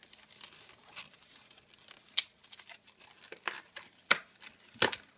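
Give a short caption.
Foil wrapper of a Pokémon TCG Flash Fire booster pack crinkling and tearing as it is opened by hand, carefully, in a series of separate sharp crackles.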